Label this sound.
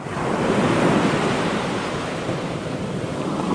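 ocean waves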